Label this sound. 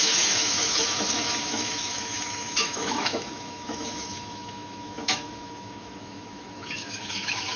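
cooking pan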